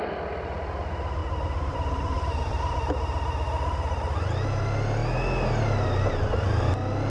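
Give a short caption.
Motorcycle engine running under way with wind noise on the microphone.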